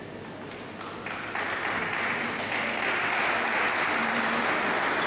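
Arena audience applauding, starting about a second in and swelling.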